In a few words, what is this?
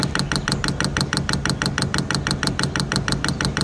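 fuel pump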